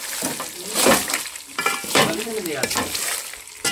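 Wooden spoon stirring and scraping diced cooked meat in a large metal pot, with a light sizzle as lumps of sheep's tail fat melt in. The scrapes come loudest about a second in and again about two seconds in.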